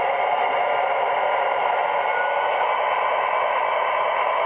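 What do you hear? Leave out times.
Sound systems of four MTH O-gauge EMD GP9 model diesels working hard on a heavy train, their loudspeaker diesel rumble mixed with motor and wheel noise.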